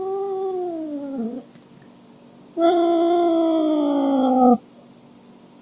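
Domestic cat meowing twice, faintly: a meow of about a second and a half, then a longer drawn-out meow of about two seconds that slowly falls in pitch.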